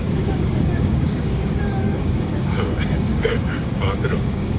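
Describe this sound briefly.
Steady low rumble of a jet airliner's cabin while the plane moves on the ground.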